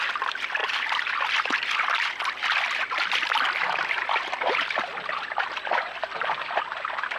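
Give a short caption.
Shallow stream trickling while a small songbird sings two high phrases, each ending in a fast trill.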